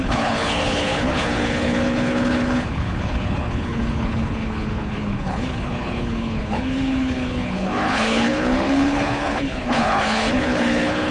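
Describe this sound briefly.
Honda K20 four-cylinder engine on individual throttle bodies in an Integra Type R DC2, heard from inside the cabin while being driven hard. The engine note climbs with the revs and drops at each gear change, several times over, with the intake noise strong under load.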